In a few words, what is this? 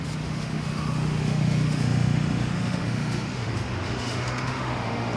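engine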